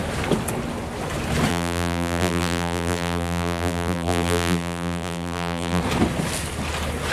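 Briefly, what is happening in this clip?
Boat moving on the water: water sloshing and splashing against the hull in quick irregular strokes, with wind buffeting the microphone over a low steady hum.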